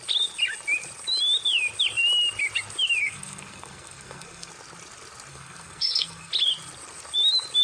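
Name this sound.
magpie-robin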